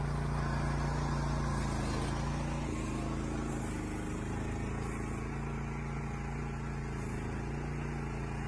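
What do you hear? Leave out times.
Mini excavator's engine running steadily while the machine swings and works its boom and bucket hydraulically.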